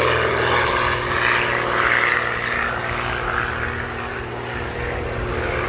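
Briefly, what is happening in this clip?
Pitts Special aerobatic biplane's piston engine and propeller at full power.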